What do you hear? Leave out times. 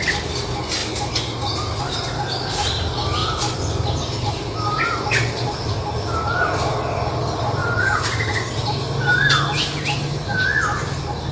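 Several wild birds chirping and singing.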